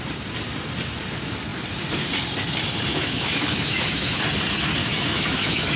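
Small industrial saddle-tank steam locomotive rolling slowly past, its wheels clicking over the rail joints, growing louder as it draws close.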